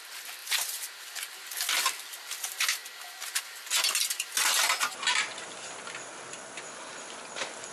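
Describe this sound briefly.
Items being handled and lifted out of a car's boot: plastic wrapping crinkling, with scattered knocks and clinks of hard objects and metal spray cans.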